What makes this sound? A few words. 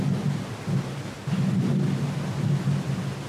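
video playback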